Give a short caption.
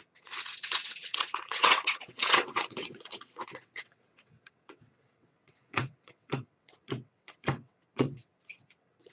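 Trading cards being flipped through by hand one at a time: a string of short sharp card clicks and snaps.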